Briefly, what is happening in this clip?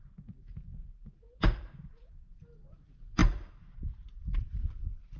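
Axe chopping wood.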